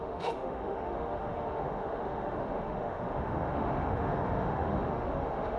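Wind rushing over the microphone of a camera mounted on a hang glider in flight: a steady, loud, even rush of airflow noise.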